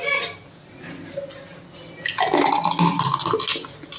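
Thick blended muskmelon shake pouring from a mixer jar into a glass, a wet, noisy pour that starts about two seconds in and lasts just under two seconds. At the start, the ring of a glass just set down on the stone counter dies away.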